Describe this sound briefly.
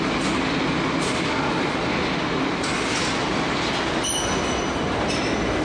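An 81-717/714.6 Moscow Metro train pulling away and accelerating.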